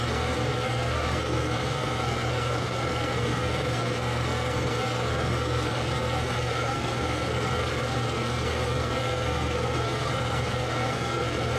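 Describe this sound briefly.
Steady mechanical whirr of a Super 8 film projector running, with a constant low hum and a few fixed higher tones that never change in pitch or level.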